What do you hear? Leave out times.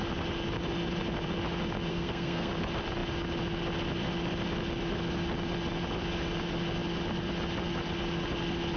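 A 1971 Evinrude Sportster 25 hp outboard, a high-strung two-stroke twin on OMC's 22-cubic-inch powerhead, running at high speed at a steady, unchanging pitch as it pushes a small boat on plane. Wind and spray rush sit under the engine note.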